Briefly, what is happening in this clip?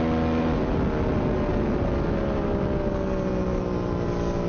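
2018 Yamaha MT-09's 847 cc inline-three engine accelerating hard up through the gears.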